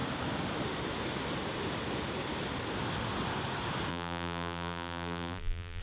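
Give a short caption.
Large waterfall pouring into its pool, a steady rushing noise.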